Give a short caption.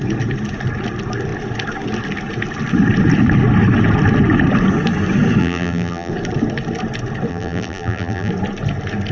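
A scuba diver breathing through a regulator underwater.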